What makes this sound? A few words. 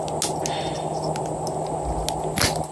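scissors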